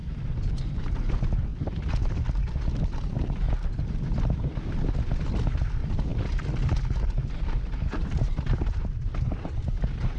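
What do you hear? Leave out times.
Downhill mountain bike ridden fast down a rough trail: a steady low rumble of wind and tyres, with a dense, irregular clatter of knocks and rattles from the bike as it hits bumps.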